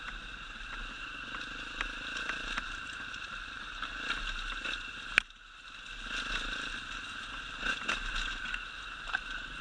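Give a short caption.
Enduro dirt bike engine running steadily as it rides a rocky forest trail.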